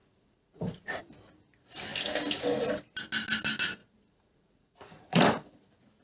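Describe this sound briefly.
Water from a bathroom tap splashing in the sink in separate short bursts.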